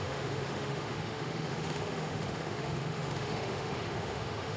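Small gasoline engines of several Tomorrowland Speedway ride cars running together in a steady droning chorus as the cars move along the track.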